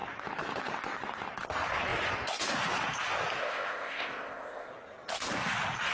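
Gunfire: a rapid string of sharp shots, then two much louder blasts, one about two seconds in and one near the end, each trailing off in a long rolling echo.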